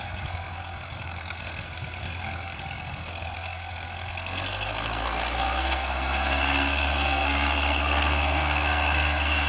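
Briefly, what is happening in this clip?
Zetor 6045 tractor's diesel engine pulling a reversible plough through a field in third gear, running steadily under load and growing louder as the tractor comes closer.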